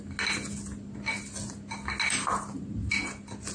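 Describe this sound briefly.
Soft oiled maida dough being kneaded by hand in a glass bowl, with irregular knocks and clinks of the glass bowl, some with a short ring, as it is pressed and shifted.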